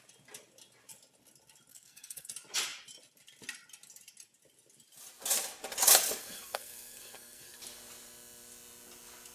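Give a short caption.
Scattered faint clicks and ticks.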